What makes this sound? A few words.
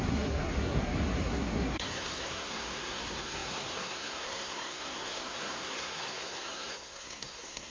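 waterfall, rain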